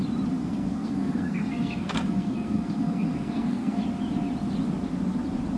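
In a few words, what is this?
ambient noise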